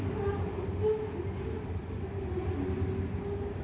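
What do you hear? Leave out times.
Freight train of covered hopper wagons rolling past, a steady rumble of wheels on rails with a low drone.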